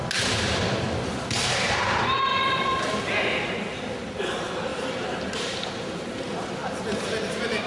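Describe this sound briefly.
A kendo bout: bamboo shinai clacking and striking, feet stamping on a wooden floor, and the fencers' kiai shouts.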